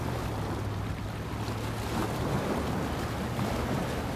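Small waves washing against the rocks at the foot of a seawall, with wind on the microphone. A steady low hum runs underneath.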